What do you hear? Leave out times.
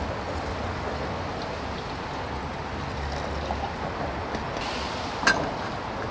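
Water poured from a plastic bottle into a metal camping pot, a steady trickling splash.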